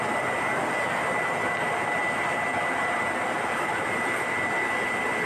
224台灣新北市瑞芳區大埔路錢龍新城 - Silence community
place:
Where I live with my wife, people here is nice; the main street 大埔路(Da-pu Rd.) have most stores which provide our living, includes post office and 7-11.
But the site I take this recording, which is my rented house, doesn't have any stores in the community, and very, very quiet, that you can heard it from the recording I take.
recording:
Almost soundless, you can say, for myself, I can heard a weaken bird's call at the mountain side in the background when I taking this recording.
situation:
A carless night, and none is outside, everybody nearby is staying home doing their business, which is TV watching, or net-surfing through the smart phone.
臺灣, September 2022